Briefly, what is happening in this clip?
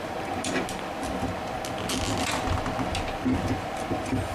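Light handling noises: scattered small clicks and short rustles of a wire bundle and a zip tie being worked against a 3D-printed plastic motor mount, over a faint steady hum.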